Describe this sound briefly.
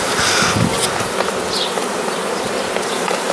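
A mass of honeybees buzzing steadily around an open hive and a comb frame.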